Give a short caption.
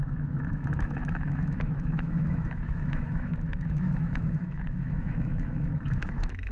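Wind and tyre roar on an action camera's microphone as a mountain bike rides fast down a paved road.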